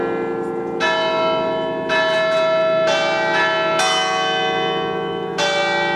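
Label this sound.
church bells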